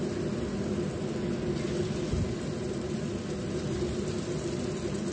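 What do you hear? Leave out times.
A steady, low mechanical whirring hum.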